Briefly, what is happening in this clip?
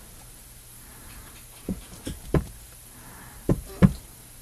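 Clear acrylic stamp block tapping on an ink pad and pressed down onto cardstock: scattered short clicks and taps, several in close pairs.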